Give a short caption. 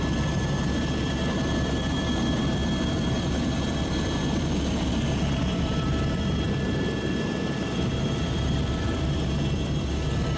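Helicopter in flight, heard from inside the cabin: a loud, steady drone of engine and rotor, with several constant high tones over it.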